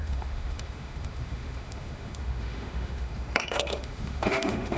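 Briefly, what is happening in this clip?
Hot fat sizzling in a black steel frying pan, with clinks and scrapes of a small stainless cup and utensil against the pan.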